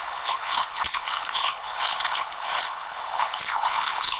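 Close-up chewing of a mouthful of sesame seeds mixed with passion fruit: a rapid, uneven run of small, crisp crunches and cracks.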